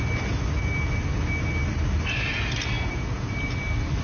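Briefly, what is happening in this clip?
Steady low rumble of vehicle traffic.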